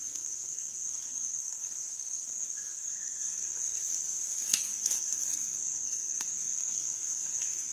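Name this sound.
insects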